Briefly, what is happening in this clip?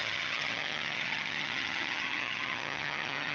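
Massey Ferguson tractor's diesel engine running loud and steady at a constant speed while hitched to a fully loaded trolley.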